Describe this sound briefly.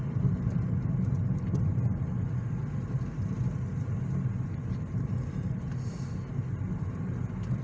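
Car driving along a road.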